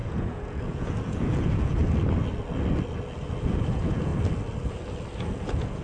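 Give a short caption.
Wind buffeting the microphone: a low rumble that swells and eases in gusts, with a few faint clicks.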